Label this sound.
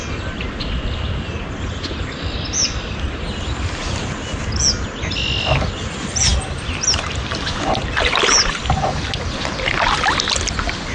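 kayak paddle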